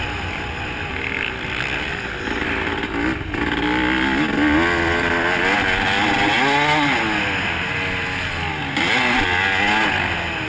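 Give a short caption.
Dirt bike engine heard close up from the bike, its pitch rising and falling again and again as the throttle is opened and closed around a motocross track.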